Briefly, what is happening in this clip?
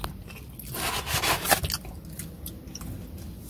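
A person chewing and biting into pepperoni pizza, with a few sharp crunches and mouth clicks scattered through.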